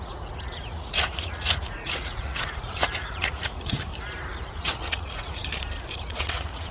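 Metal hand trowel digging, scraping and clicking in heavy, stony soil as broad bean plants are set in, a run of short sharp scrapes and clicks. Birds call now and then in the background.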